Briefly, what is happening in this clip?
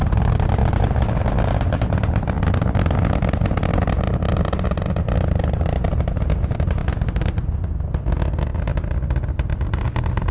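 Space Shuttle Columbia's launch noise heard from the distant viewing area.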